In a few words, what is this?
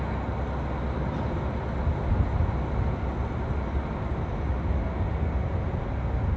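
train station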